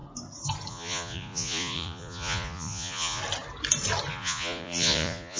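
Wet squelching of raw liver and lung pieces being mixed by hand in a stainless steel bowl, in short irregular squishes.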